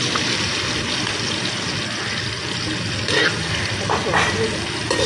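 Frying in hot oil in a steel karahi, a steady sizzle. A metal spatula stirs and scrapes the pan in a few louder strokes from about three seconds in.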